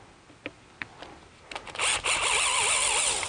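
Cordless drill-driver running for about a second and a half, its pitch rising and falling, as it backs out a top screw of the B2 edger's carbon-brush holder.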